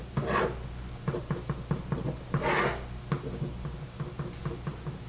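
Felt-tip marker writing and drawing ruled lines on paper: quiet scratches and small taps, with two longer strokes, the louder one about two and a half seconds in.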